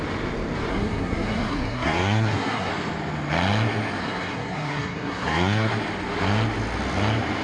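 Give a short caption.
Tractor diesel engines running steadily as the tractors drive along the road.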